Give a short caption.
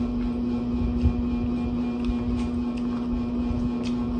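A steady low hum throughout, with scattered faint clicks and crunches of chewing raw greens and picking food up by hand.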